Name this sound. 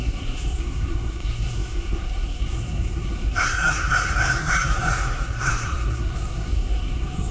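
crow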